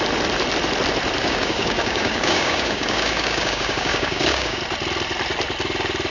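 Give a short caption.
Off-road motorbike engine running loud and steady.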